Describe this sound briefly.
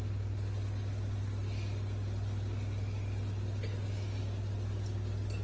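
Steady low hum that carries on unchanged.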